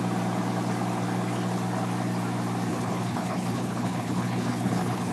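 Steady low machine hum with a faint hiss behind it, unchanging throughout.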